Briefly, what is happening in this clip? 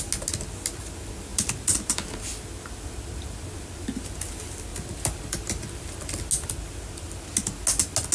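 Light, irregular clicks and taps of typing, coming in short clusters with brief gaps between them.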